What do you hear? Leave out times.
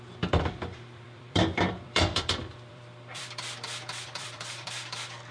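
A screen-printing screen's frame clunks a few times as it is grabbed and set against the washout booth.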